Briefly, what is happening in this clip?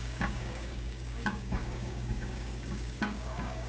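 Rice being stir-fried with ground meat and diced vegetables in a stainless steel pan: a silicone spatula scrapes and taps against the pan over a steady sizzle.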